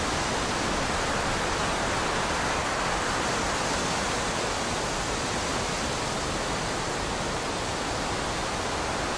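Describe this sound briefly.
Forest ambience.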